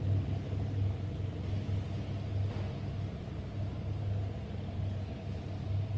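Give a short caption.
Steady low mechanical hum and rumble, fading slightly later on.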